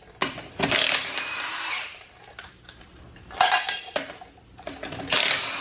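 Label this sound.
impact wrench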